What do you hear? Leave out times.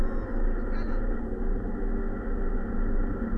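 Steady wind and rolling noise on the microphone of a camera moving along a paved road behind a running dog.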